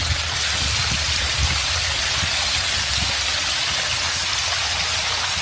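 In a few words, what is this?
stream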